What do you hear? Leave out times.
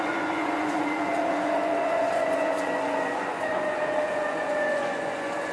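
Kintetsu 2430 series electric train heard from inside the car: the traction motors' whine slides slowly down in pitch over the running rumble, which eases a little as the train slows.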